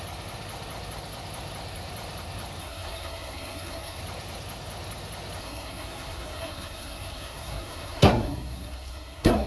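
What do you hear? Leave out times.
Diesel dump truck running steadily while its tipper bed comes down.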